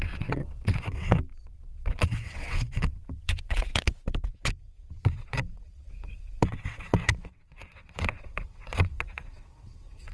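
Wind buffeting the microphone aboard a small boat at sea, with a constant low rumble and many irregular sharp knocks and rattles.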